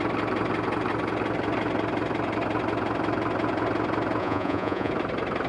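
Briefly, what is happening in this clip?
1977 SAME Saturno 80 tractor's air-cooled diesel engine idling steadily.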